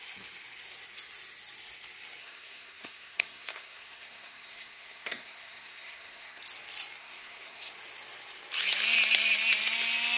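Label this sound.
frying food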